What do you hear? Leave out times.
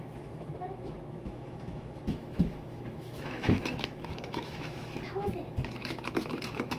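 Metal spoon stirring a thick paste of baking soda and canola oil in a glass jar.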